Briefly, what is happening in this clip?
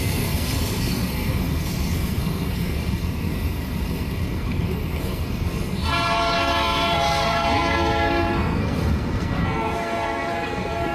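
Kansas City Southern diesel freight train approaching and rolling past.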